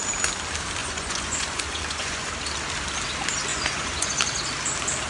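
Light rain pattering: a steady, even hiss scattered with many small drop ticks, over a low rumble.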